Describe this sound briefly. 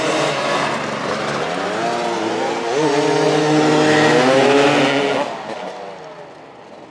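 Motoball motorcycles revving and accelerating, their engine notes rising and falling in pitch.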